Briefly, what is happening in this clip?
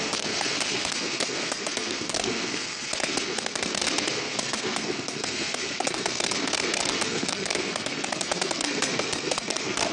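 Aerial fireworks going off in a dense, continuous barrage of bangs and crackling.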